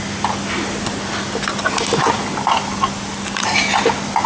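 Scattered light clicks and taps from a computer keyboard and mouse being handled, over a faint steady hum.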